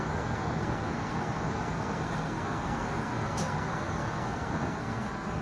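Steady low rumble of road traffic, with a brief faint click about three and a half seconds in.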